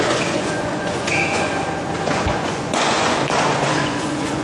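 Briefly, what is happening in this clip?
Gloved sparring: irregular thuds and slaps of strikes and blocks landing, with shuffling footwork.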